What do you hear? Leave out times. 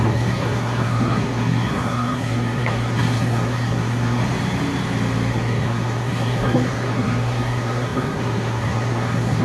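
Volvo EC210 crawler excavator's diesel engine running steadily as it digs, with occasional knocks of rock.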